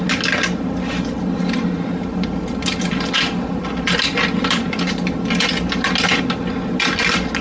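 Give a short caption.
Butter being unwrapped and dotted onto a parchment-lined sheet pan of cut vegetables: irregular light paper rustles and small clicks.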